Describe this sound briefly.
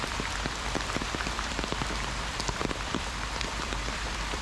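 Heavy rain falling on an umbrella: a dense, steady patter of countless drops, with a steady low rumble underneath.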